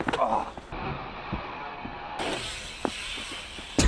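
Dirt jump bike tyres rolling on a packed-dirt jump, with a few sharp knocks from the bikes landing and rattling.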